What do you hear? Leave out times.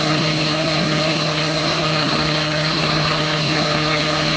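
Ryobi 23cc two-stroke brush cutter engine starting up and idling.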